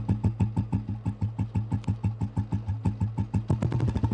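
Old-model Royal Enfield Bullet's single-cylinder four-stroke engine idling, heard right at the exhaust outlet as an even, slow thump of about five beats a second. The beat quickens near the end. The engine is freshly rebuilt with a heavier crank.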